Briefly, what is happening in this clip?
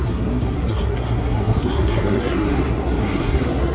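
Jet engines of a Boeing 737-700 airliner on approach, a distant low rumble that grows gradually louder as the plane nears. Birds chirp briefly now and then.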